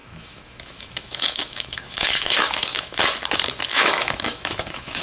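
Wrapper of a 2019 Topps Archives baseball card pack being torn open and crinkled: irregular rustling crinkles, loudest about two to four seconds in.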